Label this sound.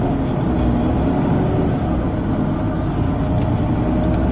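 bus engine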